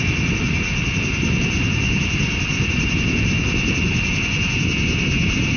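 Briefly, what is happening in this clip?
Steady, high-pitched insect chorus with a fast pulsing shimmer above it and a low rumble underneath.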